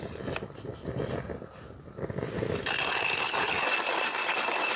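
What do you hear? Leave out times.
Crinkling of a paper bag and small clicks and scrapes of camp cooking gear being handled, with quiet gaps between.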